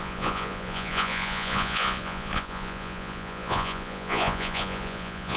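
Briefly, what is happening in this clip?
Knife cutting raw pork on a plastic cutting board: faint, irregular taps and knocks of the blade on the board, over a faint steady hum.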